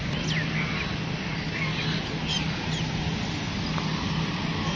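Outdoor ambience: a steady low hum with a few faint, short bird calls over it.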